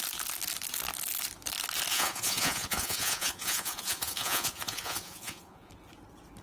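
Foil wrapper of a Panini Adrenalyn XL trading-card pack crinkling and tearing as it is pulled open by hand, stopping about five and a half seconds in.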